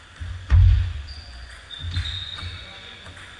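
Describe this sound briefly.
Table tennis rally: the celluloid ball clicking off the paddles and table, sport shoes squeaking on the wooden gym floor, and heavy footfalls.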